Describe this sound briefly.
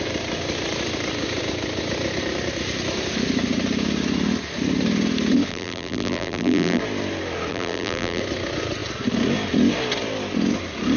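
Dirt bike engine running at low speed while pushing through brush.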